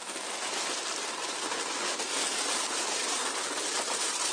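Scooter tyres and footsteps crunching over loose gravel as a bare scooter frame is pushed along: a steady, gritty rustle.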